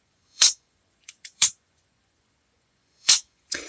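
Plastic miniature circuit breaker mechanism clicking as its toggle lever is worked: two sharp snaps about two and a half seconds apart, with a few lighter clicks between them.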